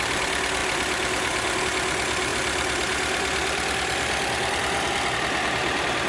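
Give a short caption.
The 1923 Lincoln Model L's flathead V8 idling steadily with an even beat.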